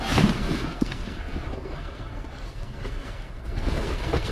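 Rummaging through junk in a dumpster: cardboard boxes and plastic bags rustling and shifting under a hand, with irregular knocks as items are moved.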